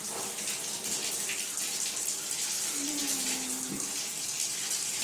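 Running water from a tub sprayer pouring over a dog in a stainless steel bathing tub, a steady hiss. About three seconds in, a short low steady tone sounds for about a second.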